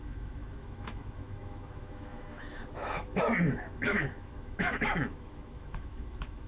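A man clearing his throat and coughing in three short bursts a little past halfway, the first the loudest, over a low steady rumble of a train in the background.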